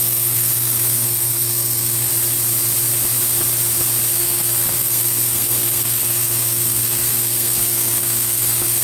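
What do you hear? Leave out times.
Tormach PCNC 1100 CNC mill engraving copper: a steady machine hum under a loud, even spray hiss from the nozzle aimed at the cutter.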